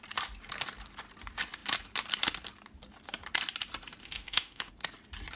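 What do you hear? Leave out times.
Scissors snipping repeatedly through the thin plastic magnetic disk of a 3.5-inch floppy disk, with crisp cuts and crinkling of the film.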